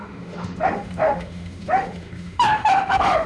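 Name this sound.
dog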